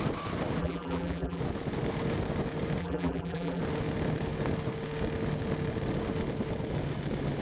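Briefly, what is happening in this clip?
Motorcycle engine running at road speed with wind rushing over the microphone.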